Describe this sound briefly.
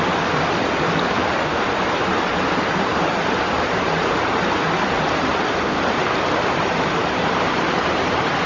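Shallow burn running steadily over rocks and fallen logs.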